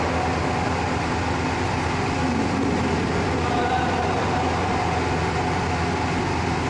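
Steady low hum with a hiss: the background noise of a large indoor badminton hall, with no clear racket or shuttle hits standing out.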